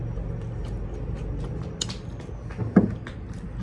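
Close-up eating sounds: chewing chicken with wet mouth clicks and smacks, two of them sharper and louder about two and three seconds in.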